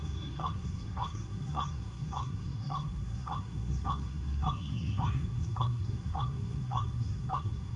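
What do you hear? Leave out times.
White-breasted waterhen calling.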